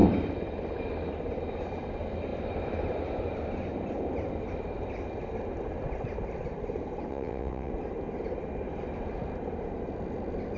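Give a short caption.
F-15 fighter jet's twin turbofan engines during the landing rollout.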